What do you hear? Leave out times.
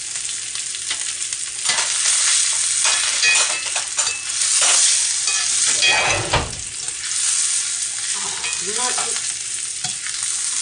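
Dry-aged ribeye sizzling in hot fat in a cast-iron skillet, the hiss swelling and easing, with occasional clinks and scrapes of utensils against the pan as the steak is basted and turned.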